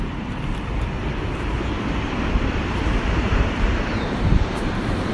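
Wind buffeting the phone's microphone, a steady low rumble with a few stronger gusts around the middle.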